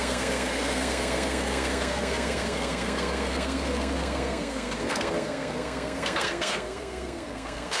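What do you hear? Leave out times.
Daewoo wheeled mini excavator's diesel engine running under hydraulic load, its note dipping and rising as the boom and bucket work.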